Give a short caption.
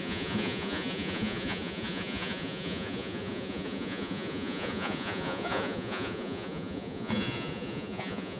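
A freight train of tank cars rolling past: a steady rumble and rattle of steel wheels on rail, with irregular clicks and clanks as wheels cross the rail joints.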